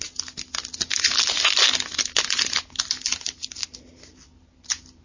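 Foil wrapper of a Pokémon trading card booster pack crinkling and tearing as it is ripped open by hand, loudest in the first two seconds and dying away after about three and a half seconds, with a couple of faint clicks near the end.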